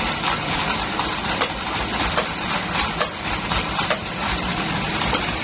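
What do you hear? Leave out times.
Band sawmill running steadily at idle.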